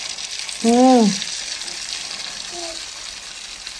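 Jalebi batter frying in hot oil in a kadhai: a steady, hissing sizzle. About a second in, a short voice sound rises and falls over the frying.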